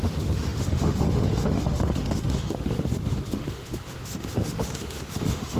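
Wind buffeting the microphone of a camera riding on a moving bicycle, a loud, uneven rumble that gusts up and down, mixed with the noise of the ride along asphalt.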